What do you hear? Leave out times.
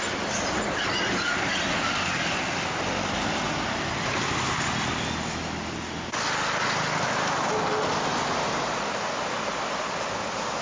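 Coach buses passing close by on a road: engines running and tyre noise.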